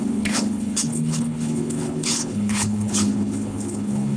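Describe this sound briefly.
Perforated stainless-steel spatula stirring and scraping a wet besan and onion-tomato masala in a kadhai.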